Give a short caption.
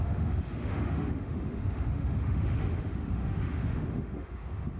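Airbus A320 jet airliner's engines running at high power as it rolls fast down the runway past the listener.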